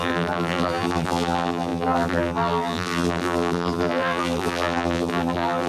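Indistinct voices of people talking, with several sharp smacks of a squash ball against racket and walls starting about two and a half seconds in as a rally gets going.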